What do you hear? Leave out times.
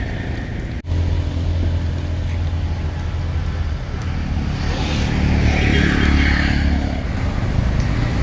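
Heavy rain pouring down, a loud, steady rush of water streaming off a roof edge onto the trees.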